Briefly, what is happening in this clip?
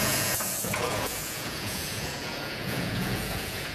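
Produce-packaging machinery running: conveyors and a vertical bagging machine clattering.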